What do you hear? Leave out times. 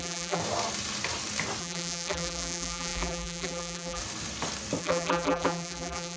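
A wooden spoon stirs and scrapes a thick tomato and onion sauce in a non-stick pan while it sizzles steadily over the flame: the spiced tomato base frying before water is added.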